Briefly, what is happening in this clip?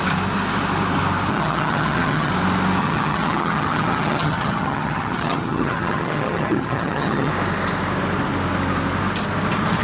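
JCB 3DX backhoe loader's diesel engine running steadily while it digs a trench, mixed with passing road traffic.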